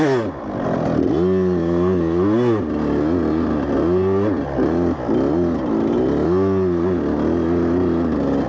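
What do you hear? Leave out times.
65cc two-stroke dirt bike engine (GasGas MC 65) ridden hard.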